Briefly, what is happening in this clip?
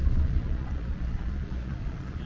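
Outdoor street ambience: a steady low rumble with a faint hiss above it.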